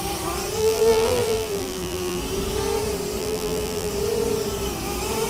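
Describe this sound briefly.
Small FPV quadcopter's motors and propellers whining in flight, the pitch rising and falling constantly with throttle and stick corrections as the pilot overcompensates on the controls.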